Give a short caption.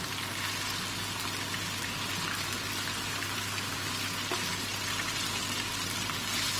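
Chicken drumsticks and garlic sizzling steadily in hot oil in a nonstick pan, with scattered small clicks of a spatula stirring and turning the pieces.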